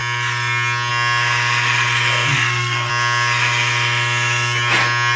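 Electric hair clippers running with a steady buzz while held against a man's beard, trimming it.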